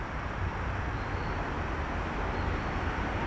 Berlin Wall of Sound, Potsdam Griebnitzsee under railway bridge, August-Bebel-Strasse 120909